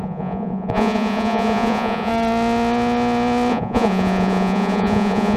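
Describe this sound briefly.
Subaru BRZ race car's 2.0-litre flat-four, with an aftermarket header and single exhaust, heard from inside the cabin. It runs steady near the top of fifth gear.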